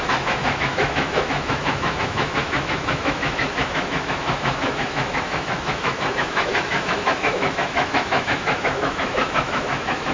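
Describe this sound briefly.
Steam train running, with a rapid, steady rhythm of beats and a hiss of steam.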